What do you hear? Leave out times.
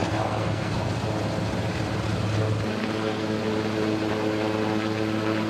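CH-124 Sea King helicopter hovering low with a steady rotor beat and turbine noise, its downwash throwing spray off the water.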